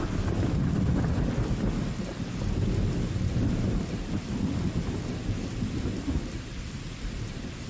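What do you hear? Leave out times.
Steady rain with a thunderclap.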